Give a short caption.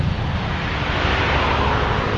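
Engines of a group of large motor scooters running on the road.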